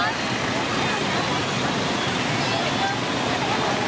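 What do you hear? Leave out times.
Busy street ambience: many people talking at once over a steady rumble of motorbike traffic.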